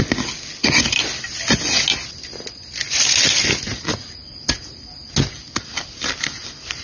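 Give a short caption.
Crackling, rustling and tearing of dry bamboo litter and shoot sheaths, with a few sharp snaps, as young bamboo shoots are found and broken off by hand.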